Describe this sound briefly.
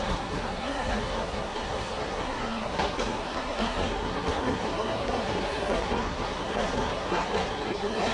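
Hankai Tramway Mo 351-series tram running, heard from inside at the front: the hum of its nose-suspended (tsurikake) traction motors and gearing, with wheels clicking over rail joints.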